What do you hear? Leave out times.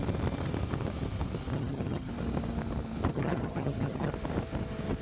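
Honda CBR600 F2's inline-four engine running under way.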